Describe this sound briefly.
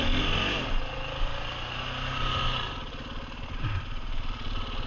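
Off-road dirt bike engine revving up and down in uneven bursts as the bike climbs a rocky trail.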